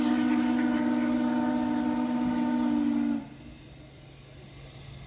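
Steam locomotive's whistle blowing a long steady blast, a chord of several notes, which cuts off about three seconds in.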